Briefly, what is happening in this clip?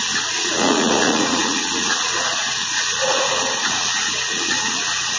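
Syringe assembly machine running: vibratory bowl feeders shaking loose plastic syringe parts, together with the rotating transfer wheels, make a steady, even rattling hiss.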